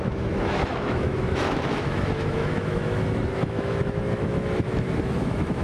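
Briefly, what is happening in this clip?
Sport motorcycle engine heard onboard at track speed, its pitch rising and falling with throttle and gear changes, under a constant rush of wind on the microphone.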